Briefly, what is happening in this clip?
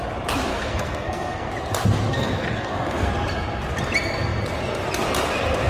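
Badminton rally.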